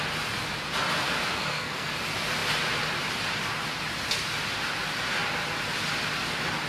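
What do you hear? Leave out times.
Scrap metal shredding line machinery running: a steady motor hum with a constant low tone under a rushing noise.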